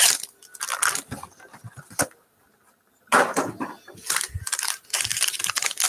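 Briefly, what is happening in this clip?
Foil trading-card pack wrappers crinkling as a stack of Panini Prizm basketball packs is handled.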